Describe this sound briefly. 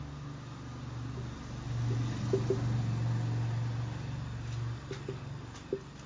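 Marker writing on a whiteboard.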